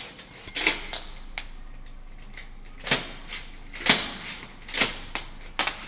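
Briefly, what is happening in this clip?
Steel security door's multi-bolt lock and lever handle being worked: an irregular series of sharp metallic clicks, clacks and jingling as the handle is turned and the locking bars move.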